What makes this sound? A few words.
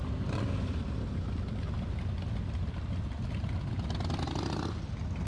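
motorcycle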